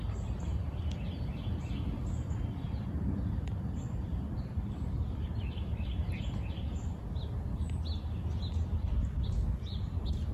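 Small birds chirping here and there, many short high calls, over a steady low rumble.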